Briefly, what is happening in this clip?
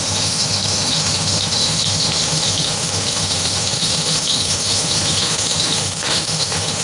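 Spring rolls shallow-frying in hot oil in a wok.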